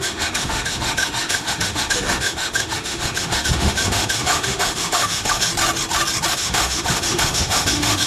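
Hacksaw cutting through a silicone bronze carriage bolt clamped in a bench vise, in quick, even back-and-forth strokes of metal rasping on metal.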